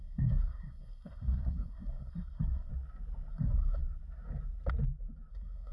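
Wind buffeting the microphone and water slapping against a small inflatable boat at sea, coming in uneven low surges, with one sharp click about four and a half seconds in.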